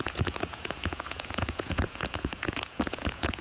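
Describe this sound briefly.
Steady rain falling on puddled water and wet ground, with many close drops tapping irregularly over a constant hiss.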